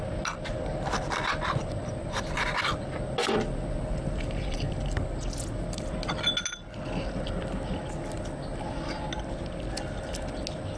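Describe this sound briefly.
Metal spoon clinking and scraping against a ceramic bowl.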